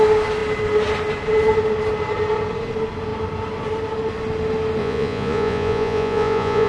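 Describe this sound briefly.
Intermodal freight cars carrying highway trailers rolling past, their wheels squealing in a steady high tone that wavers in loudness over the rumble of the train. The wheels are grinding through the tight curve of the loop.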